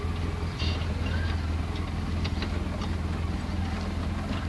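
Quad bike (ATV) engine running at low speed over a rocky trail, a steady low drone with scattered knocks and rattles from the rough ground.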